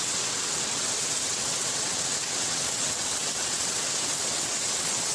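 A steady, loud rushing hiss with no change in level, like rushing water or heavy rain.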